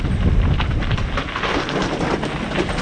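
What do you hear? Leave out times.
Mountain bike riding over a rocky, leaf-covered singletrack: a steady rumble of tyres over stones, gravel and dry leaves, with many small knocks and rattles from the bike.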